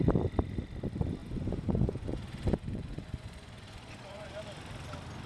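A motorcycle engine running at low revs. In the first half it is broken up by irregular voices and knocks; from about halfway it settles into a steady hum.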